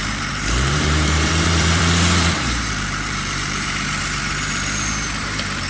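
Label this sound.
motorhome engine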